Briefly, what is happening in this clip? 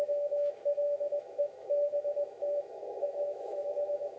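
Morse code (CW) coming in on a ham radio transceiver: a steady mid-pitched beep keyed on and off in dots and dashes, over band hiss narrowed by the receiver's CW filter. It is the other station's signal being copied down, not the operator's own keying.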